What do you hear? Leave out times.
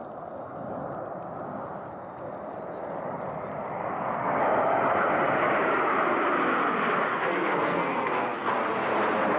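A nine-jet formation of Aermacchi MB-339 PAN trainers passes overhead, their single-turbojet engines making a loud jet rush.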